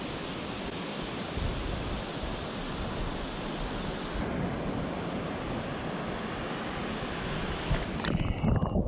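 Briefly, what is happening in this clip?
Steady rush of river water pouring over a weir, heard at the water's surface.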